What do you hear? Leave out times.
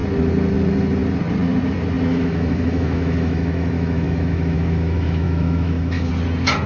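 Hitachi EX200 hydraulic excavator's diesel engine running steadily as it works the boom, a low, even drone.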